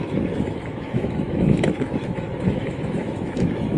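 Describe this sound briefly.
Electric mountain bike riding over rough ground.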